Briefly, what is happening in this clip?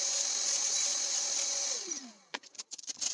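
Electric detail sander running against the wooden top of a cabinet, a steady motor buzz with a scrubbing rasp.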